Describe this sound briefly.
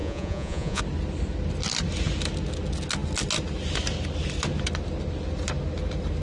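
Paper template sheets crackling and crinkling in the hands as they are shifted and pressed into alignment.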